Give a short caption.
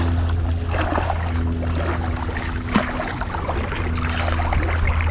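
A steady low engine drone with a rushing noise over it and a few small clicks.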